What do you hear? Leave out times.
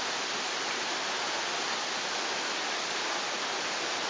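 Waterfall rushing steadily: an even, hissy roar of falling water without much low rumble.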